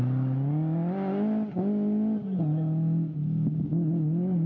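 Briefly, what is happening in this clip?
Lada VFTS rally car's four-cylinder engine revving hard under acceleration, its pitch climbing and dropping sharply at each gear change, in several passes cut together.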